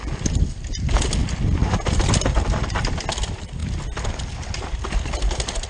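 Rockrider 540s mountain bike descending a dirt forest trail at speed: tyres rumbling over the ground while the chain and frame rattle and clatter over bumps in quick knocks. Wind buffets the mounted camera's microphone in a constant low rumble.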